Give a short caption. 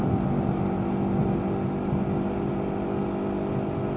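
BMW G 310 R (2021) single-cylinder engine through its stock exhaust, heard onboard while cruising at a steady speed.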